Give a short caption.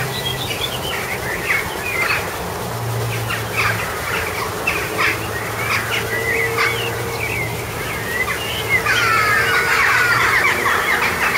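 Garden birdsong: several small birds chirping and twittering throughout.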